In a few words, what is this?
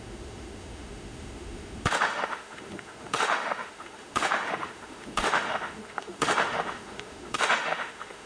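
pistol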